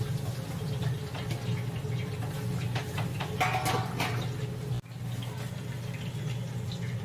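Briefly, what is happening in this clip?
Broth sloshing as it is scooped and poured with a steel ladle-pot into a stainless stockpot, with short metal clinks of utensils, over a steady low hum.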